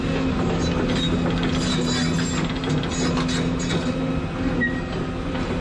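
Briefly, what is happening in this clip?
Volvo 235EL excavator's diesel engine running steadily under hydraulic load, with scraping and clatter from the tiltrotator bucket as it levels the ground.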